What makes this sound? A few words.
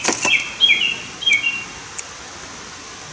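songbird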